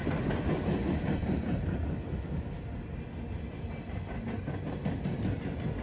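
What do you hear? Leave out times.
Freight cars of a passing mixed freight train rolling by close to the track: a continuous heavy rumble of steel wheels on rail that swells and eases as autoracks, flatcars and tank cars go past.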